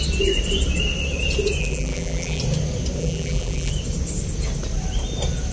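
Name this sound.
bird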